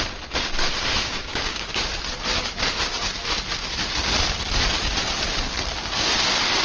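Red tissue paper crinkling and rustling as it is unfolded and tucked into a gift bag: a continuous crackly rustle with sharp crackles, densest near the end.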